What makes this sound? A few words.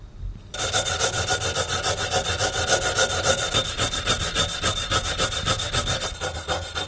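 hand abrading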